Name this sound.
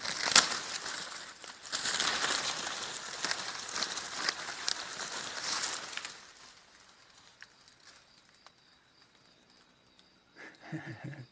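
dry leaves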